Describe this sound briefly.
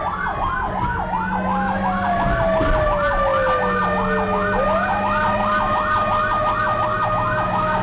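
Fire engine sirens heard from inside the cab while the truck drives.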